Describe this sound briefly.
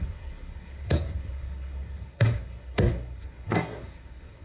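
A wide-bladed cleaver chopping through raw chicken onto a plastic cutting board: about ten sharp chops in groups of two to four, with pauses between them.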